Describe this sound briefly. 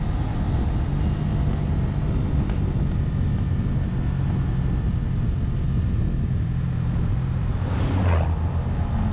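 Motorcycle riding along at a steady speed: the engine runs evenly under a dense rush of noise.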